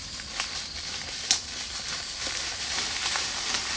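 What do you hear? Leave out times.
Footsteps crunching and rustling through dry leaf litter and undergrowth, with irregular sharp crackles of leaves and twigs underfoot, over a steady high buzz of insects.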